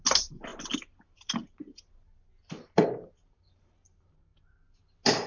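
Steel-tip darts thudding one at a time into a Winmau Blade 5 sisal bristle dartboard: a few short, sharp impacts with gaps between them, the loudest about two and a half and five seconds in.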